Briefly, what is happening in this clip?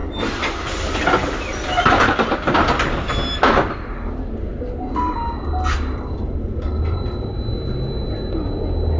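Trolza-5275.06 Optima trolleybus doors working at a stop.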